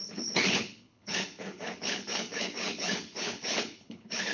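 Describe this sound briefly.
Power drill with a socket backing out the long through-bolts that clamp a Chevy Volt battery module stack together. It gives a steady high whine.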